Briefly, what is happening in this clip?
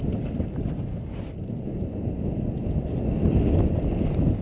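Mountain bike rolling fast down a dirt singletrack, heard from a helmet-mounted camera.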